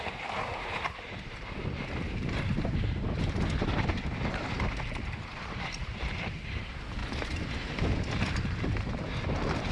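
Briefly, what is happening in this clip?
Mountain bike running fast down a dirt forest trail, heard from a camera on the rider or bike: heavy wind rumble on the microphone and tyre noise, with frequent sharp knocks and rattles from the bike.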